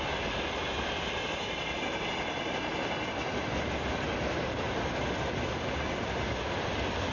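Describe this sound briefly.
A long freight train's wagons (open wagons, flatcars and tank cars) rolling past at about 60 km/h: a steady loud rumble and clatter of steel wheels on the rails.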